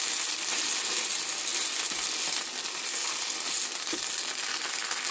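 Dumplings frying on a griddle: a steady sizzle.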